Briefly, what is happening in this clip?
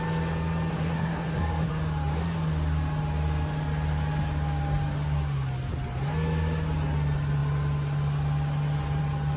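Motorboat engine running steadily at speed over the rush of its churning wake.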